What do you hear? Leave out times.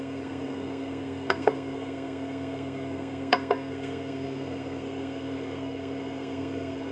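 Steady hum of the Creality CR-10S 3D printer's cooling fans.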